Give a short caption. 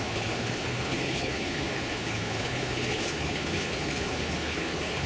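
Steady low hum with an even hiss: constant machine-like background noise, unchanging throughout. No pen strokes stand out.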